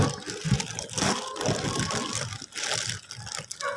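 Clear plastic wrapping crinkling and crackling in irregular bursts as a wrapped mini MIDI keyboard is handled in its cardboard box.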